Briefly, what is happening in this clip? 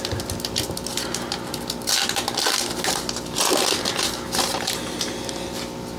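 Foil wrapper of a trading-card hobby pack crinkling as it is handled and torn open. It crackles irregularly throughout.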